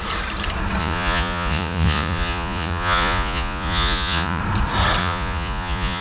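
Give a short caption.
Mountain bike rolling over rough asphalt and concrete: a steady low rumble with irregular rattling clicks and brief hisses picked up through the handlebar-mounted camera.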